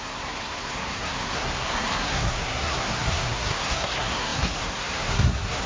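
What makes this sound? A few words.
rain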